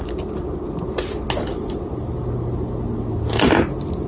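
Pieces of costume jewelry clicking and clinking lightly as they are handled, with one sharper clink about three and a half seconds in.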